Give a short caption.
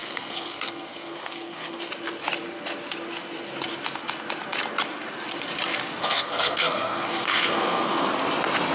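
Potting soil mixed with rice husks being stirred and scooped in a plastic basin with a small hand trowel.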